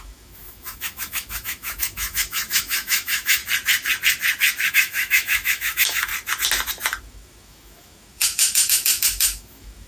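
Pressed highlighter powder in its compact being scraped and crumbled with a small tool: a long run of scratchy strokes, about five a second. Then comes a shorter, louder, quicker run of strokes, and a single click near the end.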